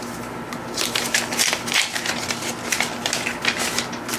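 Paper envelope and letter being handled and opened, a quick run of crisp rustling and crinkling with no voice.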